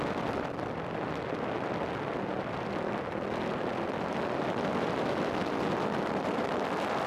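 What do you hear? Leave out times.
Off-road vehicle engine picking up speed along a gravel dirt trail.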